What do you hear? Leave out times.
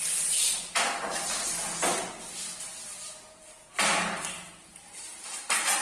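Handheld angle grinder with an abrasive disc working the edge of a granite slab in short passes: several separate bursts of harsh grinding noise, some starting suddenly, with quieter gaps between them.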